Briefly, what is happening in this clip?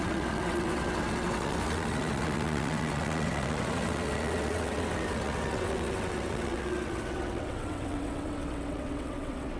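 Caterpillar D7F crawler dozer's diesel engine idling steadily, its pitch drifting slowly up and down.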